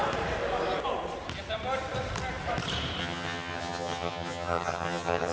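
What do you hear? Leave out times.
Echoing sports-hall sound: indistinct voices of young players with repeated irregular thumps on the floor, like balls bouncing or feet landing.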